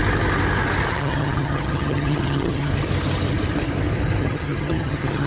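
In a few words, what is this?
vehicle engine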